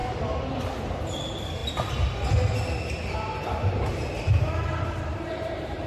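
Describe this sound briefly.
Badminton rackets smacking shuttlecocks.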